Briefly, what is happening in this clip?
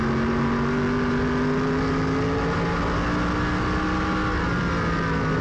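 Race car engine heard from inside the cockpit at racing speed.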